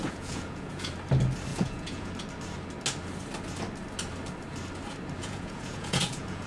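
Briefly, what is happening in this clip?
Hands handling a baseball and its packaging on a table: scattered clicks and knocks.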